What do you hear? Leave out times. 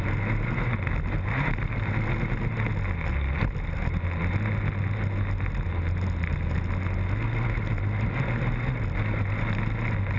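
Off-road racing engine heard close up from the machine itself.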